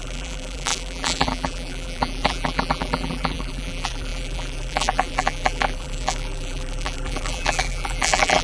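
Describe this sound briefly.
Sneakers being handled: scattered taps, clicks and rustles in short clusters, over a steady low hum.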